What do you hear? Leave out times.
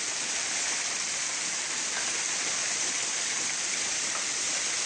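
Hail mixed with rain falling hard on grass, pavement and parked cars.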